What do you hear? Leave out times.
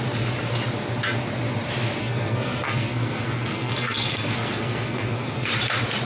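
Scattered light clicks and clinks of small tools and a stepladder being handled during smoke-detector servicing, over a steady low hum.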